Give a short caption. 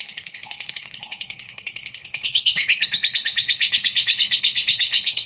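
Lovebird giving a long ngekek.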